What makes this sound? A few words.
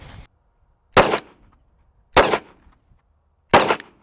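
pistol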